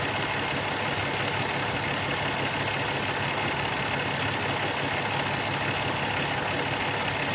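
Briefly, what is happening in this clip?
2016 Cummins ISX15 inline-six diesel engine idling steadily, with a steady high whine over the engine note.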